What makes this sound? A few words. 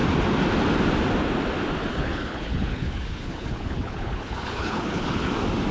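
ocean waves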